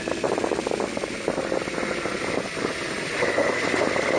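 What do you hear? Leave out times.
Yamaha V-Max 1200's V4 engine running under way, its pitch rising and falling gently with the throttle through the bends, with wind rushing over the rider-worn microphone.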